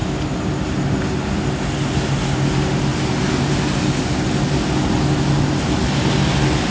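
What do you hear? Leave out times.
Diesel locomotive with a Caterpillar engine drawing slowly into the station, its engine a steady low drone that grows gradually louder as it approaches.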